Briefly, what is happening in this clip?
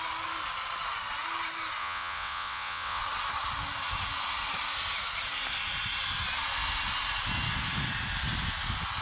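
Huina RC excavator's small electric motors whining steadily, drill-like, as the arm and bucket are worked, with low rumbles at times.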